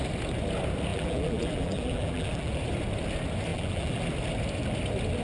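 Steady low rumble of outdoor background noise, with faint distant voices.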